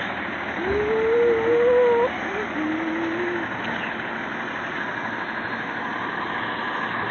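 Automated side-loader garbage truck's diesel engine running as the truck pulls up and stops beside the trash carts. About a second in comes a high squeal lasting just over a second, then a shorter, lower one.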